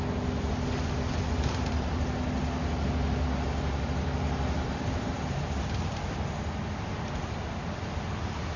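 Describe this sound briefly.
Scania L94UB single-deck bus heard from inside the cabin while under way: a steady low engine drone whose tones shift in pitch with speed, over road and tyre noise.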